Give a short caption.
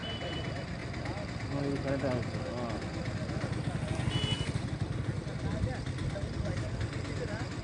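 Outdoor ambience: indistinct voices in the background over a steady low rumble, with a few brief high-pitched tones.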